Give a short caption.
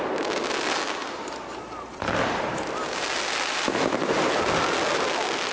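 Fireworks display: aerial shells bursting with sharp bangs over steady crackling.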